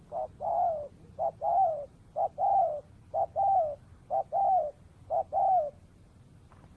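Spotted dove cooing: a short note followed by a longer, falling coo, repeated six times at about one pair a second.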